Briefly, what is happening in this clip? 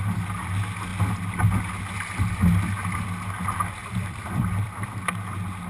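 Water rushing along the hull of a Lightning-class sailboat sailing upwind through chop.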